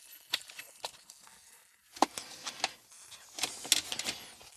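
Audi A3 8V centre-console trim being handled and pressed into place by hand: scattered light plastic clicks and creaks, with a closer cluster of them a little before four seconds in.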